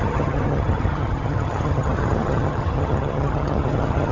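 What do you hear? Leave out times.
Steady low rumbling noise.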